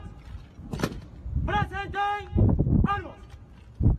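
Drill commands shouted by a military honour guard in long, drawn-out calls, several in a row, with one sharp knock about a second in as the soldiers handle their muskets.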